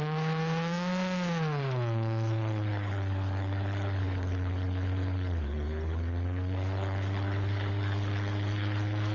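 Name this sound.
racing car engine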